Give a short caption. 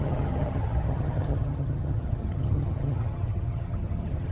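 Wind buffeting the camera microphone, which has no windscreen.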